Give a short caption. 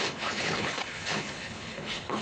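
Rustling and scraping of a folded inflatable tent and its nylon carry bag being pulled apart and laid out on a concrete floor, in a few irregular bursts.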